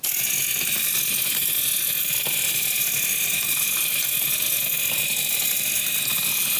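The Maqueen robot car's small geared DC drive motors running, a steady high-pitched whine with gear buzz that starts suddenly about a third of half a second in as the car turns on command from the IR remote.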